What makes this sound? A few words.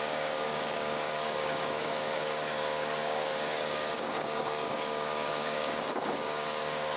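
outboard motor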